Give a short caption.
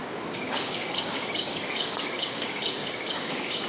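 Outdoor ambience: a steady high insect drone.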